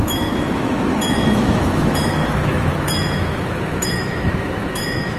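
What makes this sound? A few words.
level crossing bell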